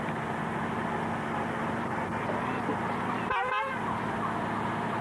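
A car horn gives a short double toot about three seconds in, over steady outdoor background noise.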